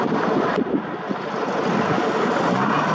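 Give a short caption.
Wind buffeting the microphone: a steady rushing with irregular low thumps and rumbles.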